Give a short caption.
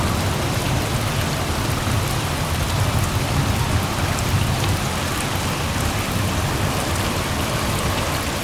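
Steady rain falling during a thunderstorm.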